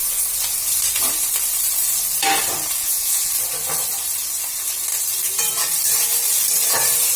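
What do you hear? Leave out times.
Chopped onions sizzling steadily in hot mustard oil in a kadhai, with scattered sharp clicks.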